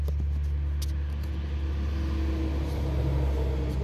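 A tractor-trailer passing on the road, its engine and tyre rumble building to a peak about three seconds in and then starting to fade.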